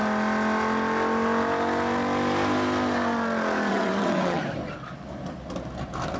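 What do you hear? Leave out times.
Early-1960s Plymouth super stock drag car doing a burnout.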